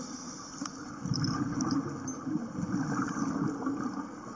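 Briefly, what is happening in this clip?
Scuba divers' exhaled regulator bubbles rushing and gurgling underwater in irregular surges, with a few sharp clicks.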